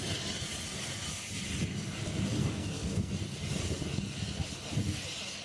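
Fuel fire burning at a rocket-engine static-test stand after a failed test: a loud, continuous, irregular rushing noise with a steady hiss of gas venting from the rig above it.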